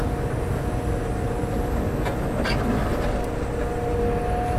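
John Deere 345 excavator's diesel engine and hydraulics running under load, heard from inside the cab, as the boom and bucket are pulled back. There is a steady low rumble with a steady whine over it, and a few faint clicks about halfway through.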